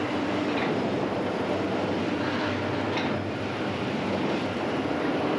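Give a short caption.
Steady drone of bakery machinery running, with a constant hum and a few faint clicks.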